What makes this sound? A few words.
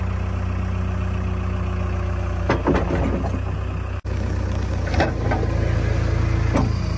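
backhoe engine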